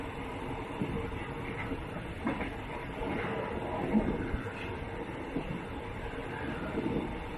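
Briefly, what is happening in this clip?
Thai State Railway third-class carriage running along the track, heard through its open window: a steady rumble and rattle of wheels on rail, with irregular louder clatters.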